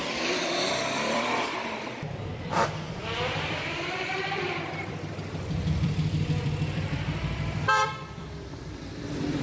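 Supercar engines as the cars drive past close by one after another, their pitch rising and bending as each goes by. The loudest part is a deep exhaust rumble from about five and a half seconds in. It stops with a brief toot near the end.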